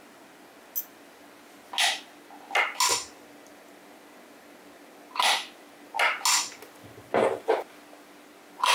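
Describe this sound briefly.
Hand work on small tool parts: scattered, irregular clicks and knocks of parts and tools being picked up and set down.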